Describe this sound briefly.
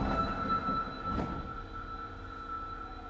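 Osaka Metro 25 series subway train starting away from a station, heard from inside the car.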